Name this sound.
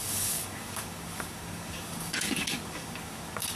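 plastic toy pieces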